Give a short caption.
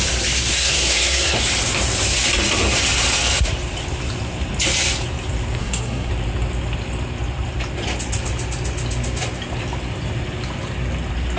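Water running steadily like a tap.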